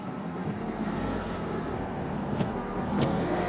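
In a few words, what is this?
vehicle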